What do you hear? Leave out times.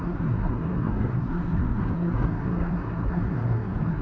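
JCB Fastrac 4220 tractor's six-cylinder diesel engine running steadily under load while its front plow pushes snow.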